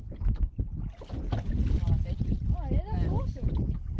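Wind rumbling on the microphone aboard a small boat, with scattered knocks and handling noise as a landing net is lifted from the water; a voice is heard in the second half.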